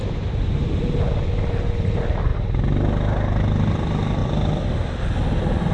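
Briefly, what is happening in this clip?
Racing kart engine heard on board, running hard with its note rising and falling again and again as the kart accelerates and lifts through the corners.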